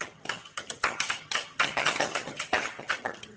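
A small audience clapping, starting about half a second in after the speaker's closing thanks. The individual hand-claps can be heard, at an irregular pace.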